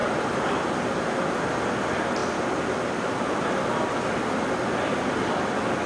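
Steady, even hiss of background noise at a constant level, with no distinct events.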